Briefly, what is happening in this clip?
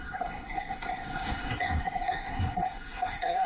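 Livestock bells clinking and ringing steadily as the animals drink, with a few soft low thuds.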